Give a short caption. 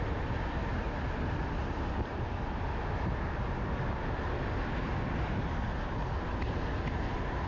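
Steady loud rumble of wind on the microphone while moving.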